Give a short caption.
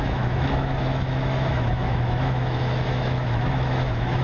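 Ministox race car's engine heard close up from a camera mounted on the car, running hard at steady revs through the laps.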